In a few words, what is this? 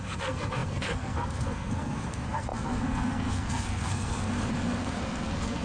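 dog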